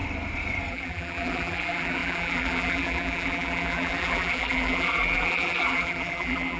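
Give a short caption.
ATV engine running under way.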